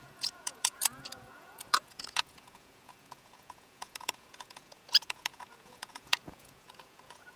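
Oiled hands working soft, sticky pizza dough: irregular wet clicks, slaps and sticky taps as the pieces are lifted and folded. A metal dough scraper cuts through the dough and knocks on the worktop right at the start.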